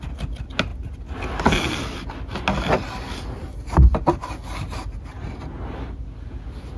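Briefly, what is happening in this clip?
Scratchy rubbing and light tapping on a cardboard tissue box as a toy wand is pushed through holes cut in it and a cat paws at the box.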